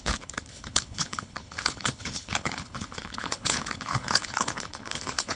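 Plastic bag of sour mango candies crinkling and rustling as fingers open it and dig inside, a steady run of small crackles.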